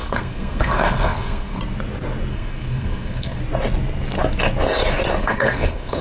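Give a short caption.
Eating sounds of marinated Sichuan-pepper chicken feet: soft clicks of chopsticks in the saucy bowl.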